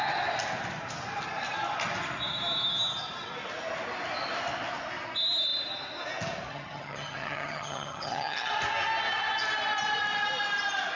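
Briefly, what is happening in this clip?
Volleyball game on an indoor gym court.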